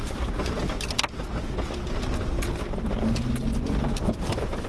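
Jeep Wrangler driven over a rough, muddy trail, heard from inside the cabin: a steady low engine rumble with scattered knocks and rattles as it bounces over ruts. The engine revs up briefly a little past the middle.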